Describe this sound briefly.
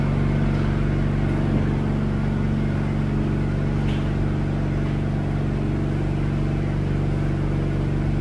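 A steady low hum from a motor running at constant speed, with a few faint ticks.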